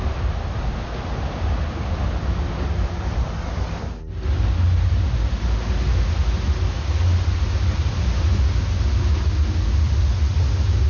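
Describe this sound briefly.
Waterfall pouring into a rock plunge pool: a steady rush of falling water.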